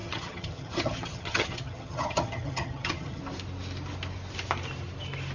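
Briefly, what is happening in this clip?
Irregular small metallic clicks and taps as fittings and tubing are worked by hand onto the cast-iron head of a Devair 447 air compressor pump, over a low steady hum.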